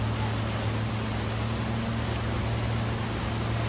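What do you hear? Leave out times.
Motorboat engine running at a steady, loud drone under load while towing a tube, over the rush of wind and churning wake water.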